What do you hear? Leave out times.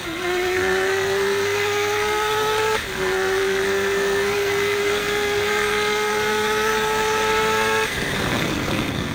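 Car engine heard from inside the cabin on a circuit lap, revving up hard through the gears with a brief dip in pitch at each of two upshifts.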